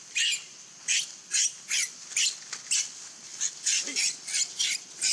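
Baby macaque squealing over and over in short, high-pitched cries, about two a second, as its mother grips and pulls it.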